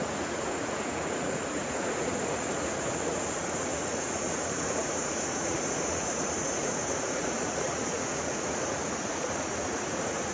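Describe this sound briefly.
Steady rush of stream water flowing through a narrow rock channel, with an even high hiss over it.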